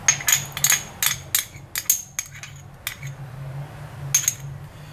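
Quick clinks and taps of kitchenware as chopped pickled gherkins are knocked out of a small ceramic ramekin into a glass mixing bowl: a rapid run of about eight bright clinks over the first two and a half seconds, then a few scattered taps and one sharp clink about four seconds in.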